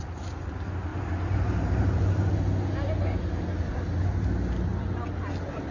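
A road vehicle passing: a low engine rumble that grows to its loudest about two seconds in, then slowly fades.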